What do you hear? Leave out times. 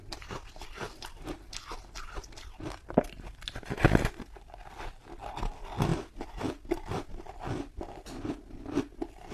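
Passion-fruit ice foam being bitten and chewed: a continuous run of crisp, crackly crunches as the frozen foam breaks up in the mouth.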